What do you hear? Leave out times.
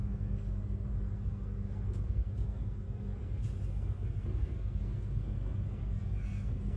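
Passenger train carriage in motion heard from inside: a steady low rumble of running gear with a constant low hum.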